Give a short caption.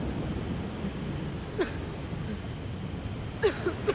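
Film thunderstorm sound: a steady hiss of rain.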